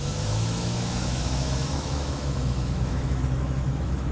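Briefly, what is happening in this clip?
Car engine and road noise heard from inside the cabin. The car idles quietly at a stop.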